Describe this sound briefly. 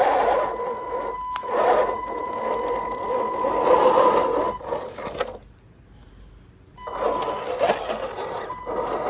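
Radio-controlled pickup crawler's electric motor and gearbox whining steadily as it climbs over dirt and grass.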